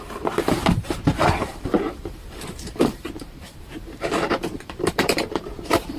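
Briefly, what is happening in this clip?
Cardboard box being handled and opened by hand: irregular rustles, scrapes and taps of card.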